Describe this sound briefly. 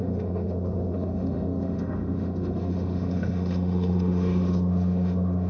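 Two goats chewing and crunching pelleted grain feed from a bowl: a close, continuous run of small crunches and clicks over a steady low hum.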